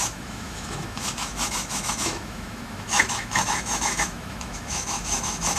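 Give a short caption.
Pencil scratching on drawing paper as a cube is sketched, in short runs of quick strokes with brief pauses between.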